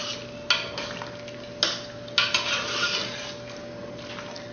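A utensil clinking and scraping against a cooking pot as dried yellow split peas are added and stirred into soup. Four sharp clinks come in the first two and a half seconds, then about a second of rustling.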